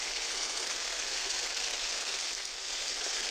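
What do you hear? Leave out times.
Steady rain falling on a corrugated tin roof, a dense even patter with a few brief dips in loudness.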